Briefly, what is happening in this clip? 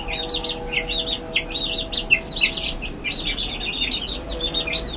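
A brood of young chicks and ducklings peeping continuously: many rapid, high-pitched peeps overlapping without a break.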